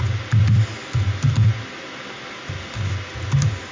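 Typing on a computer keyboard: bursts of keystrokes, each with a dull low thump, with a short pause about halfway through.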